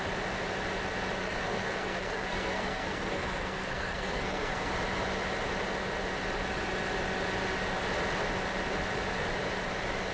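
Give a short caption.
Electric motor and pusher propeller of a Dynam Hawk Sky RC plane running at a steady pitch in flight, mixed with a rushing hiss of wind, heard through the plane's onboard camera microphone.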